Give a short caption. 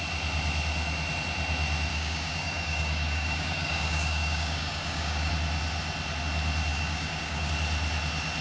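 Diesel locomotives of an eastbound coal train, led by Wheeling & Lake Erie 106, running as the train starts to move.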